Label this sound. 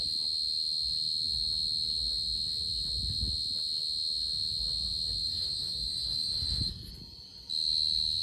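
cricket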